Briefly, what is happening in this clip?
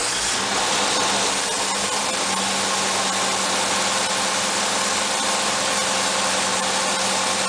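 Hercules 320 cu in flathead six.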